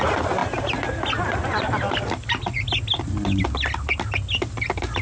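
Young Dominant CZ chickens clucking and peeping as they feed, with a quick, irregular tapping of beaks pecking grain from a plastic feeder tray.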